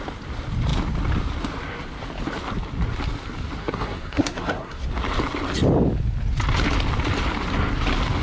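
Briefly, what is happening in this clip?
Mountain bike riding down a wet, muddy trail: wind rushing over the microphone over a steady rumble and rattle from the ride.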